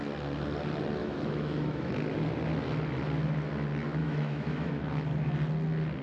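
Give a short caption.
Engines of three racing quads (sport ATVs) revving hard together, their pitch rising and falling over and over as they accelerate down the straights and ease off into the bends.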